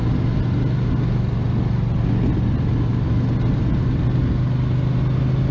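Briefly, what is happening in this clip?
1982 Honda GL500 Interstate's water-cooled V-twin engine running steadily under way, holding an even pitch at a constant road speed.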